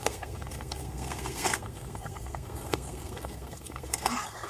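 Payesh (rice cooking in milk) boiling hard in a large aluminium pot, bubbling steadily with many small scattered pops. There is a louder swish near the end.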